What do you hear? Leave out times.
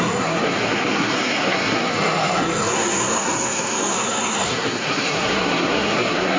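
JCB backhoe loader's diesel engine running under load and revving up and down as the front bucket works sand and gravel. A high whine swells and fades several times over it.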